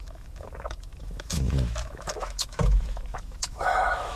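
Someone shifting and handling things in a parked car's cabin, over a low steady rumble. There are a few clicks, a dull thump about two and a half seconds in, and then rustling near the end.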